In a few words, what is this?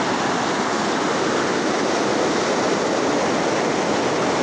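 ocean surf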